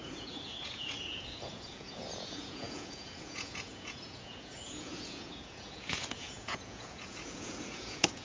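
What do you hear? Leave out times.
Songbirds singing faintly.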